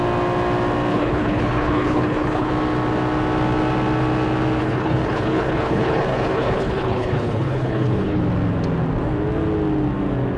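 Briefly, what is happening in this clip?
Car engine heard from inside the cabin, pulling hard at full throttle with its note climbing steadily.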